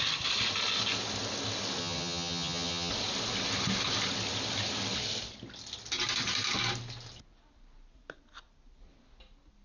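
Tap water running steadily into a sink for about five seconds, filling the water chamber of a stovetop moka pot, then a second, shorter gush of running water. Near the end come two light clicks.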